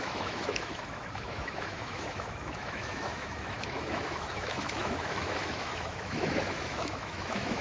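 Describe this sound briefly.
Small waves lapping on a dark gravel lake shore.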